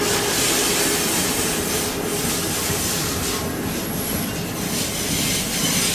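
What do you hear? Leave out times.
Amtrak diesel passenger train passing close by on a curve: the locomotive's engine grows louder as it nears.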